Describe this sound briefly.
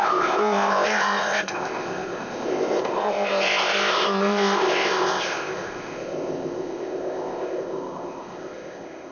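Racing-car engines running and revving, their pitch rising and falling as they accelerate. The sound fades in from silence and swells several times.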